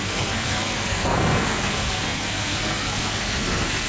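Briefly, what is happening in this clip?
A steady, loud hiss with no tone or rhythm to it, unchanging throughout.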